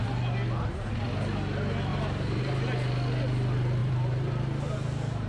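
Voices of passers-by talking on a busy pedestrian street, over a steady low mechanical drone that grows stronger about halfway through.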